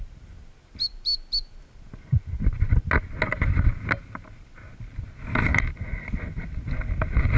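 A gundog training whistle blown in three short high pips: the search signal telling the Weimaraner to put its nose down and hunt for the dummy. After it come irregular knocks and crunches of the handler moving on the gravel track, the loudest being sharp clicks about midway.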